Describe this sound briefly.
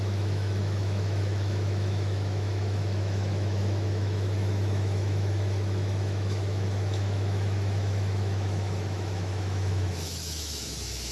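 Truck-mounted borewell drilling rig running: a steady low drone from its engine and air compressor under a dense rushing noise as compressed air blows rock dust up out of the bore.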